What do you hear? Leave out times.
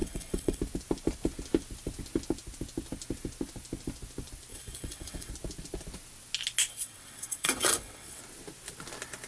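Small ink pad dabbed rapidly and repeatedly onto a clear stamp, re-inking it because the first impression was too light.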